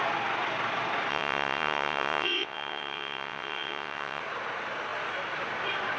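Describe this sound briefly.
Street din of a procession: a crowd's chatter over a running vehicle engine, with two spells of a high, broken beeping tone.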